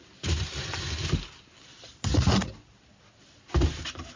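Cardboard box being moved and handled: three bursts of scraping and rustling, the middle one loudest.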